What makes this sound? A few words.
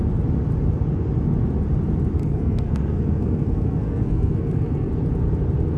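car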